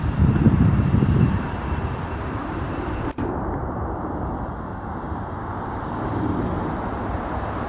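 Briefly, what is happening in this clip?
Double-stack container freight train cars rolling past at a distance, a steady low rumble of wheels on rail, with wind buffeting the microphone in louder surges.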